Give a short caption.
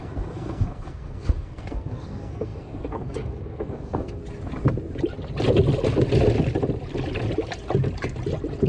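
Fish being moved from a bass boat's livewell into a water-filled tournament weigh bag.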